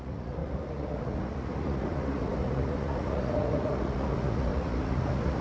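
Electric light-rail train running slowly into the station, its rumble and hum growing steadily louder as it approaches, with a faint whine over it. A brief high hiss comes near the end.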